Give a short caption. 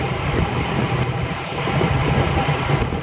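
Steady wind rush and road noise on the microphone of a camera mounted on a road bike riding at speed.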